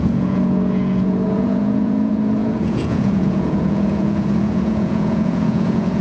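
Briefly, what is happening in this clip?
Subaru Impreza STI's turbocharged 2.5-litre flat-four with a Milltek exhaust, heard from inside the cabin while being driven hard. The engine note climbs in pitch and drops back over and over as the car accelerates, shifts and lifts for corners.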